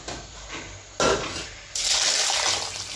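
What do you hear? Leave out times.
Two sharp knocks.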